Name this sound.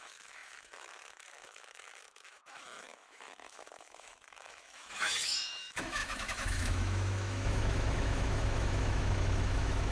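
truck engine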